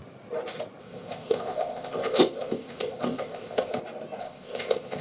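Small plastic clicks and scrapes, irregular, from working a 9-volt block battery and its connector into the battery compartment of a handheld spider and insect vacuum; the sharpest click comes about two and a half seconds in.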